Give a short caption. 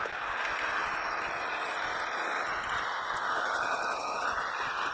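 Precision Matthews PM-1127 metal lathe taking a final light turning pass on a stud, a steady hiss of the tool cutting along the part.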